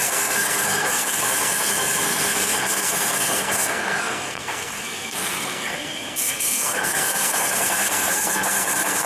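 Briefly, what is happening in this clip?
Paint sprayer running: a steady motor hum under the hiss of paint spraying from the gun.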